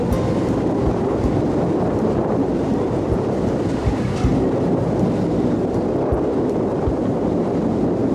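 A ferry under way: a steady low engine drone mixed with the rushing wash of its wake.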